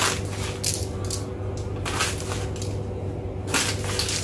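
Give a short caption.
Small plastic bag of sesame seeds crinkling in short, irregular rustles as it is handled and shaken over the dough, over a steady low hum.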